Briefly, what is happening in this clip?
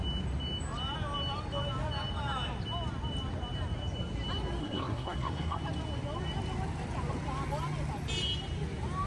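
Busy street traffic: motor scooters and cars pass.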